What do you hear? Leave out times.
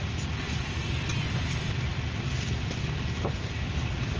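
Steady low engine rumble, with scattered light clinks of a metal ladle stirring sweet corn in a steel bowl.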